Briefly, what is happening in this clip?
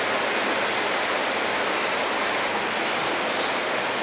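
Steady, even hiss of car-assembly-hall background noise, like rushing air, with no distinct tool or machine strokes standing out.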